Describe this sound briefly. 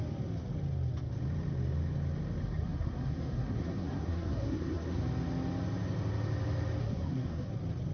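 Diesel engine of a Nissan Diesel UA460 city bus, heard from inside the bus on the move.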